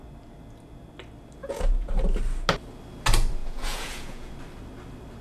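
Kitchenware being handled on a counter. A cluster of soft knocks and clicks comes about one and a half seconds in, then a sharp click, then a louder knock followed by a short rustling noise that fades away.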